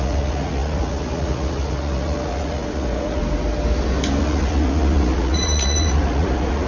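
Casablanca California Zephyr ceiling fan running steadily with five blades, a continuous rush of moving air with a low rumble and a faint hum. A sharp click about four seconds in and a short high beep about five and a half seconds in.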